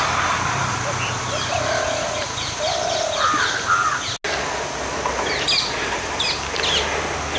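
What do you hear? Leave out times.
Outdoor forest ambience of birds calling.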